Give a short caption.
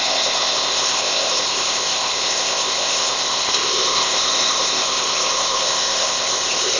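Band saw running steadily, its blade cutting through a thick wooden slab as it is fed along a curved line.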